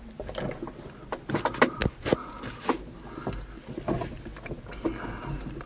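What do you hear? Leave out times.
Irregular knocks, clicks and rattles inside the cockpit of an Astir CS 77 glider standing on the ground before launch.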